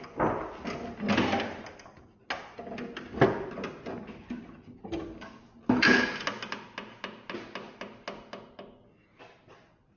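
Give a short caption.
Irregular knocks and clicks of tools and metal parts being handled during vehicle dismantling.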